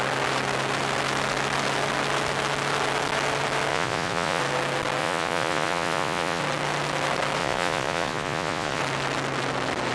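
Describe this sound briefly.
Turbocharged engine of an open-cockpit track car at speed, its steady note under heavy wind rush over the onboard microphone.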